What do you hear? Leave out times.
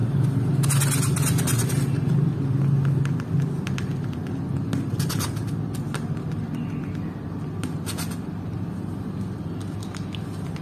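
Hamster gnawing at the torn edge of its cage wall: three bursts of rapid scratchy bites.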